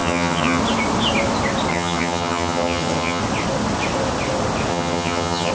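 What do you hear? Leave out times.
Montgomery Ward Evergo E-3 industrial ceiling fan running steadily, a faint hum under the rush of air.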